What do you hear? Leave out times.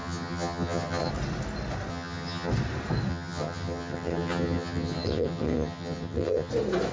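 Four-week-old young pigeons cooing in low, wavering calls, with a few short rising squeaks and occasional wing flaps.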